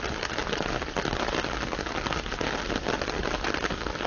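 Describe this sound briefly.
Heavy rain falling steadily on wet pavement and parked cars: an even hiss of dense, fine drop patter.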